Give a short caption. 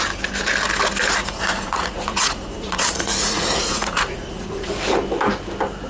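Kitchen handling noises at a gas stove: scattered clicks, light knocks and rustling as pots, utensils and food are handled.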